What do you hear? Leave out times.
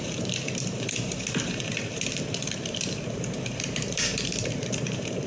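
Campfire crackling.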